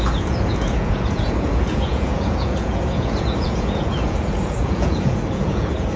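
Steady low outdoor background rumble with faint, short bird chirps scattered throughout.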